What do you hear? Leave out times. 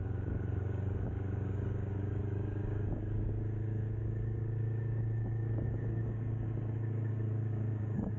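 Kawasaki Ninja 400's parallel-twin engine running through a Kemimoto aftermarket muffler under steady throttle while riding, its pitch climbing slowly.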